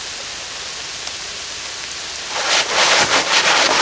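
Steady hiss, then from about two and a half seconds in a run of irregular crunching and rustling noises that grow louder.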